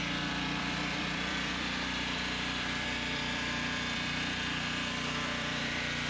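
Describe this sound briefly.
Swingblade sawmill's engine running steadily, its pitch wavering slightly.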